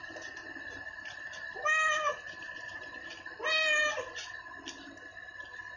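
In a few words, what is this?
cat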